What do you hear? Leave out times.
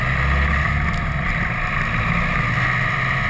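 A vehicle driving at speed, its engine and road noise mixed with wind buffeting on the camera's microphone, steady throughout.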